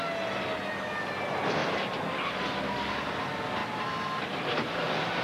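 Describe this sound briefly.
Several fire-engine sirens wailing at once, their pitches slowly rising and falling and overlapping, over a low engine rumble.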